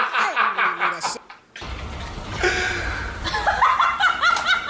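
A man laughing hard in quick, repeated "ha" bursts that stop about one and a half seconds in. After a short break, a low background rumble comes in and more short bursts of laughter follow near the end.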